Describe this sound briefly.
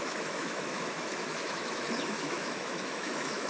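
Fast, shallow river current rushing steadily over stones, heard close to the water surface.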